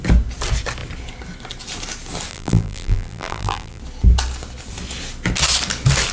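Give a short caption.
Foil trading-card pack wrappers crinkling and tearing open, with light taps and clicks of cards being handled.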